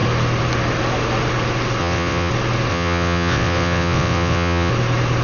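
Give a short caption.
Fire engines running steadily, a constant low engine drone with a fainter steady hum above it, the trucks' motors running their pumps to feed the laid-out hose lines.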